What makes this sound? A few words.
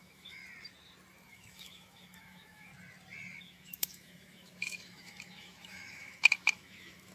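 crow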